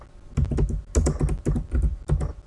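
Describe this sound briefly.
Typing on a computer keyboard: irregular runs of keystrokes.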